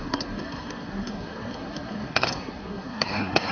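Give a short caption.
Blacksmith's hand hammer striking hot steel on an anvil: sharp, ringing metal blows in irregular bursts.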